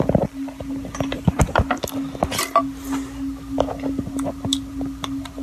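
Handling noise from a phone being moved and set down: a string of short knocks, clicks and rubs, loudest about one and a half and two and a half seconds in, over a steady low hum.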